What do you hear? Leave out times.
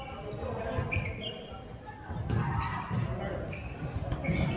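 Indoor futsal game on a wooden sports-hall floor: repeated knocks of the ball being kicked and bouncing, with players shouting, all echoing in the large hall.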